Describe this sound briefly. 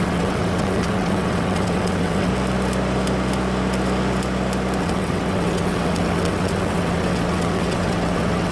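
Arc welding on steel: the arc's steady crackle and hiss as a bead is run, with a low steady hum underneath.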